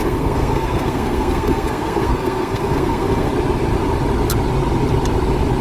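Car engine idling with the air-conditioning fan blowing, heard inside the cabin as a steady hum and rush. A faint click about four and a half seconds in.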